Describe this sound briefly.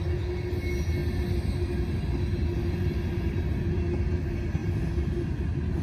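Loaded covered hopper cars of a freight train rolling past in a steady rumble of wheels on rail, with thin squealing tones that come and go.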